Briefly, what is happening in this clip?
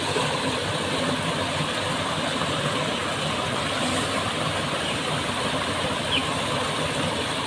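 Small garden waterfall cascading over rocks into a koi pond: a steady rush of splashing water.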